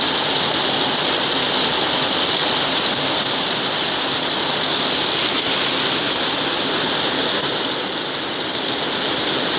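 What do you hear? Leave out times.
Heavy rain pouring down steadily on corrugated metal roofing and waterlogged ground: a dense, even hiss with no letup.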